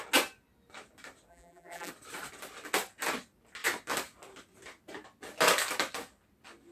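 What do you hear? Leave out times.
Inflated latex modelling balloons rubbing and squeaking against each other in the hands as a small balloon loop is worked into the frame of a twisted balloon rifle.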